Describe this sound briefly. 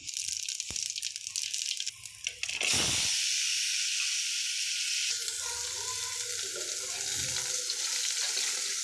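Raw mango slices frying in hot oil in an aluminium pot.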